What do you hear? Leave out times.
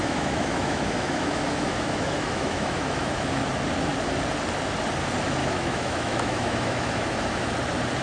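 Steady rushing of flowing river water, an even, unbroken noise.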